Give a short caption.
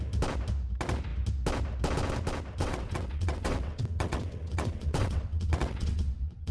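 A shootout.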